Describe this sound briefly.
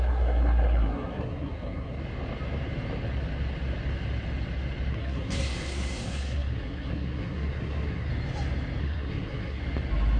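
Caterpillar C7 diesel engine of a Chevrolet C8500 truck running steadily.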